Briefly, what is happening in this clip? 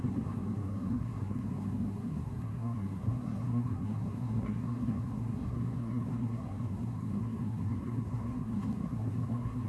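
Steady low hum and rumble of a ship's bridge underway, from the vessel's machinery and ventilation.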